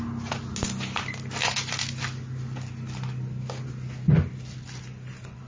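Crinkly clicks and crackles from a plastic sheet and slime being handled, then one sharp knock about four seconds in, over a low steady hum.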